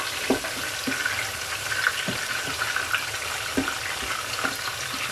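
Pieces of sea bream frying in a pan of oil and cooking juices: a steady sizzle with a few scattered pops and crackles.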